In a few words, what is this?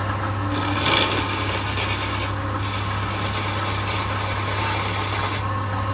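wood lathe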